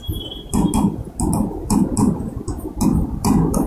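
Pen nib writing on an interactive display board: faint, irregular clicks and scratches, a few a second, as the strokes of handwriting tap and drag across the screen.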